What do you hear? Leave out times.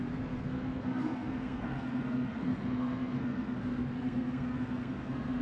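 A steady low mechanical drone with a constant hum, like a large machine or ventilation running, with faint voices in the background.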